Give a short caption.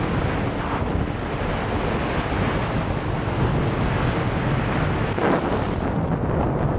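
Heavy wind rush over the microphone of a motorcycle at cruising speed, with the motorcycle's engine running steadily underneath.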